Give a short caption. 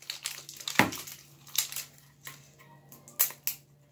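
Clear plastic shrink wrap crinkling and crackling as it is picked at and peeled off a Pokémon Great Ball tin.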